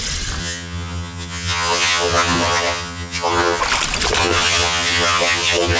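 Water splashing and sloshing, mostly from about one and a half seconds in until shortly before the end, as a freshly hooked smallmouth bass is fought in the river.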